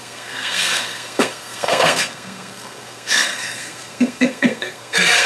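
A man breathing out and sighing, with a short chuckle of a few quick pulses about four seconds in, and a light click of something handled about one and a half seconds in.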